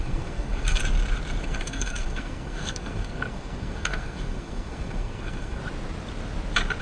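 Small metallic clicks and rattles from unhooking a caught snapper with pliers in a boat: a cluster of rattling about a half to two seconds in, then a few single clicks.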